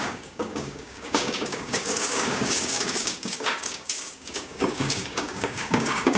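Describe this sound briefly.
A converted ice fishing sled, a plastic tub on a metal frame, being dragged and knocked through a doorway and set down on a concrete floor: a run of irregular scrapes, bumps and clatters.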